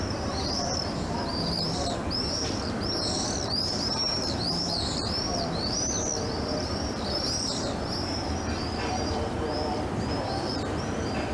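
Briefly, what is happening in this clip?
Small birds chirping continuously, many short high chirps overlapping one another, over a steady low background rumble.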